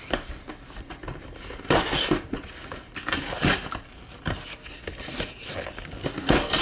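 A cardboard 30-can beer case being torn open at the top by hand: irregular scratching, crackling and tearing of cardboard, with sharper knocks about two seconds in and again near the end.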